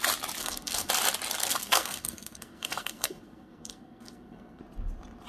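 Foil wrapper of a Pokémon Crown Zenith booster pack crinkling as it is torn open, dense for about three and a half seconds, then a few faint clicks and rustles.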